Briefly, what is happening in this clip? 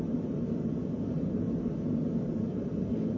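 Steady low mechanical roar that runs on without change, with a few faint clicks scattered through it.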